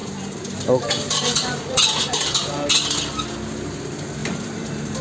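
Metal ladle scraping and clanking against a black wok while rice is stir-fried over a gas flame, with a sizzle underneath. Sharp scrapes come about one, two and three seconds in.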